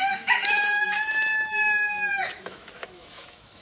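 A rooster crowing once: a few short broken notes, then one long held note of about two seconds that drops away at the end.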